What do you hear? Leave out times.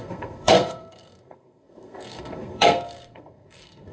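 A ratchet turning a 13 mm bolt screwed through a front brake rotor to jack the seized rotor off the hub: clicking and scraping metal.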